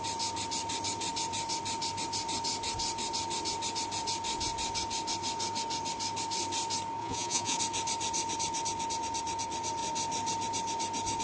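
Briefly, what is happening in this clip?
Folded paper rubbed briskly back and forth over oil pastel on drawing paper to blend the colour.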